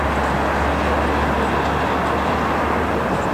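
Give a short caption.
Steady wash of distant city traffic noise.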